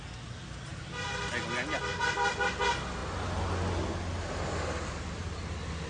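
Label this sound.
car horn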